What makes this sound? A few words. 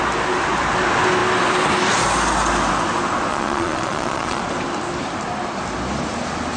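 traffic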